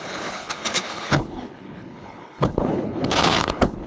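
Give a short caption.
A multi-shot firework cake firing.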